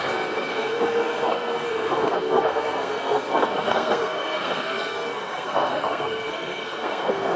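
Jet engine running steadily, a rushing noise with a constant high whine.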